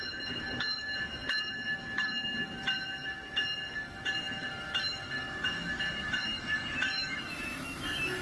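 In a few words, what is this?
locomotive bell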